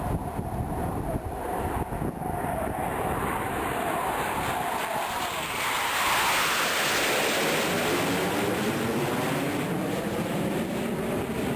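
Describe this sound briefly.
Jet noise from a formation of three delta-wing jet fighters flying past low.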